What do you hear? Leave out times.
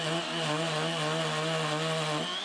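Cordless Milwaukee battery chainsaw cutting through a thick log.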